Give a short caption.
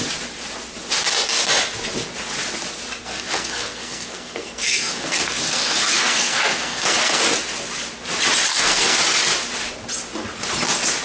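Bubble wrap and foam packing sheets rustling and crinkling as they are pulled off by hand, in irregular bursts.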